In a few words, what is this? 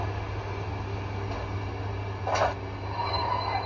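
model train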